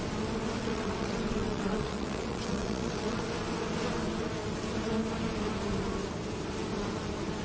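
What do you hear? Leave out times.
Honeybees buzzing at a hive entrance, with many bees flying in and out together and making a steady, dense hum.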